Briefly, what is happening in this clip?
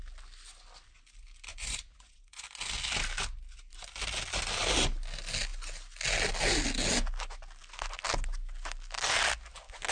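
Circular hook-and-loop (Velcro) patches being peeled off a Velcro board one after another.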